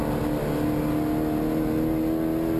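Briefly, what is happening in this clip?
Chevrolet C5 Corvette Z06's 5.7-litre LS6 V8 heard from inside the cabin under racing load.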